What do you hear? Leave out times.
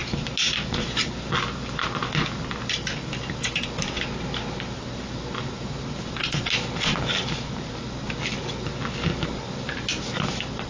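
Scattered light clicks and taps of a Glock 17's polymer and steel parts being fitted back together by hand, with the trigger assembly going back into the frame.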